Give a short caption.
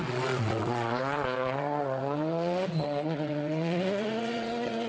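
Rally cars at full stage speed passing one after another, their engines revving hard and dropping back as they shift gear and lift for corners, the pitch rising and falling again and again.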